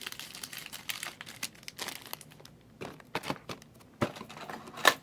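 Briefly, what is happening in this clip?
Trading card boxes and their foil card packs being handled and torn open by hand: plastic wrap and foil crinkling and tearing in irregular spells, with a few sharp taps.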